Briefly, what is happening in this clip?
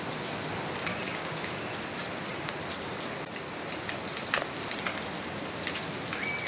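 Steady rushing of the Mahakali river in the valley below, an even wash of water noise, with a few short high chirps and small clicks scattered through it.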